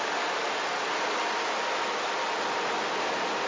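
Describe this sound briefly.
2005 International 4400 truck's diesel engine idling.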